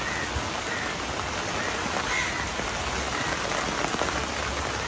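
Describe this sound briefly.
Steady rainfall hissing on a wet lane, with a few sharper raindrop taps now and then and faint short chirps scattered through it.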